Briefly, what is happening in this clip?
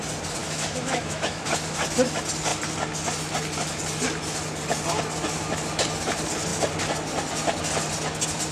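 Hot umu stones sizzling and crackling as they are worked through coconut cream in a wooden tanoa bowl, the oil flaring into flames as the cream caramelises into sosi for fa'ausi. A steady low hum runs underneath.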